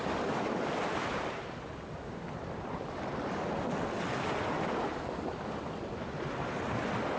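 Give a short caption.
Ocean surf.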